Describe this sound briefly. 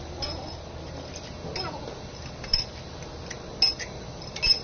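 Steel pushrods and other metal engine parts clinking as they are handled and set into a diesel cylinder head: about a dozen sharp, irregular metallic clinks.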